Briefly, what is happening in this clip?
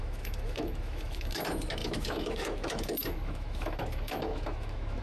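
Heavy steel recovery chain clinking and rattling in bursts as it is handled and wrapped around a truck axle, over the steady low hum of an idling vehicle engine.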